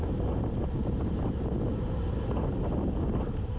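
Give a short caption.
Wind rushing over a handlebar-mounted camera's microphone, with road and tyre noise, as a road bike coasts downhill at about 20 mph.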